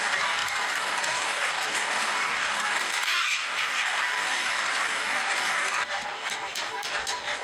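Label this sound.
drill press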